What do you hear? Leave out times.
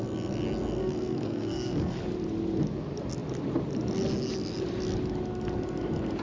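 Wind and choppy water around a small fishing boat.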